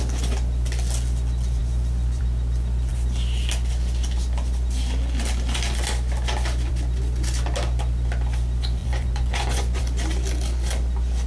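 Scattered clicks and rustles of paper and toy pieces being handled, over a steady low electrical hum.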